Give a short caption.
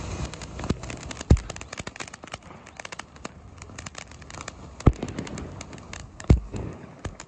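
Sony Vinayaga Cluster Fountain, a chained ground-fountain firework, spraying sparks with a steady hiss and dense crackle, cut by a few sharp pops.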